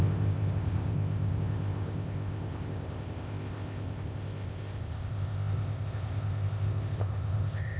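Roar of a big waterfall and whitewater rapids: a deep, steady rumble under a constant rushing hiss.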